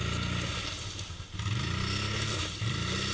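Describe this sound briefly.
ATV engine running at low revs.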